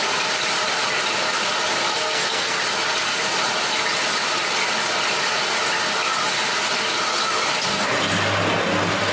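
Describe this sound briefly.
1964 Miele Automatic 416 washing machine.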